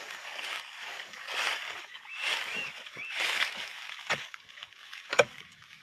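Footsteps rustling through dry grass and palm fronds, coming in swells about once a second. There are a few faint short chirps in the middle and a couple of sharp snaps or knocks near the end.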